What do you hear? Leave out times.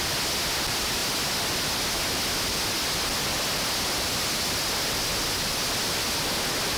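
Loud, steady hiss of wind rushing over the camera microphone on a motorcycle at highway speed, with no engine note standing out.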